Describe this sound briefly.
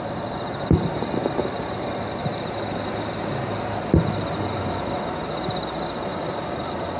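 Night insects chirping steadily.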